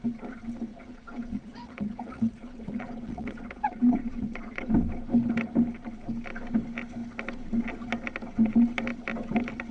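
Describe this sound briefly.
Outrigger canoe being paddled: irregular paddle splashes and water rushing along the hull, over a steady low hum.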